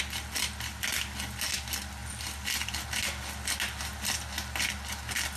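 Black pepper grinder twisted by hand, giving short gritty grinding crunches about two a second, unevenly spaced.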